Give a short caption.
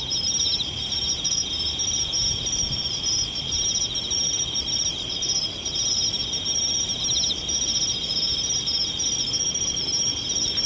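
Insects chirping in a dense, unbroken chorus: two high-pitched layers of rapid trilling that hold steady throughout.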